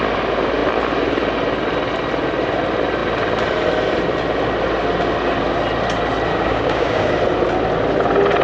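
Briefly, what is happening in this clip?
Mil Mi-24 Hind attack helicopter flying past: its main rotor and twin turboshaft engines running loud and steady.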